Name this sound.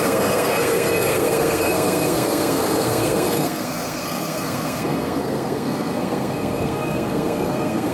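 jet engine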